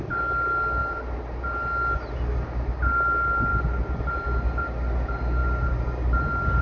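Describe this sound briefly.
Vehicle backup alarm beeping.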